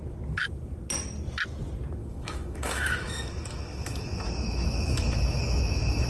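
A door knob and latch clicking three times as a front door is unlocked and opened. From about halfway through, night insects trilling steadily outside.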